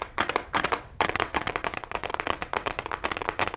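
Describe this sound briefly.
Fast fingernail tapping on a cardboard product box close to the microphone: rapid, uneven clicks in quick runs broken by short pauses.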